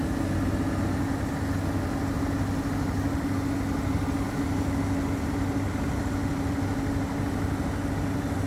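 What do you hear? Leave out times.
Komatsu PC210 hydraulic excavator's six-cylinder diesel engine running with a steady hum while it works the sheet piles.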